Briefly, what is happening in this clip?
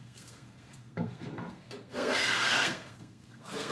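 Hand tools cutting wood.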